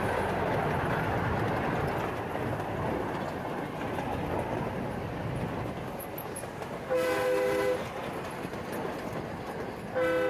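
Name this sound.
train horn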